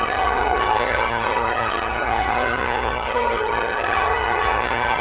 Bell ringing practice at St Mary & St Laurence Church in Bolsover